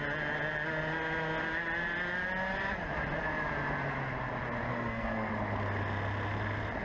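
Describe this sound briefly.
Racing kart's two-stroke engine heard from onboard.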